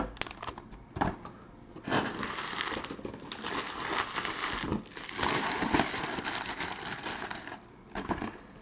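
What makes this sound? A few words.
card pack wrapper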